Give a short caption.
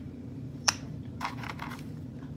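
A few small clicks and taps of a plastic paint bottle and a paintbrush being handled.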